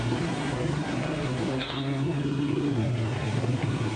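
Battered fish pieces sizzling as they deep-fry in hot oil in a large iron karahi, over a steady low hum. About two seconds in there is a short high tone.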